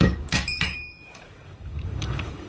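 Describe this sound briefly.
Walnuts and hazelnuts being cracked open on a wooden stump, a run of sharp knocks coming in quick clusters.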